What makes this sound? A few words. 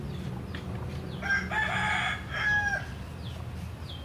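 rooster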